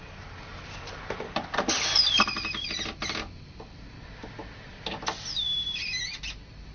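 Makita cordless drill driving screws into a wooden hanging-rail support block on a wardrobe side panel: two short runs, about one and a half and five seconds in, each a high motor whine that bends in pitch as the screw bites, with light knocks of the block and drill in between.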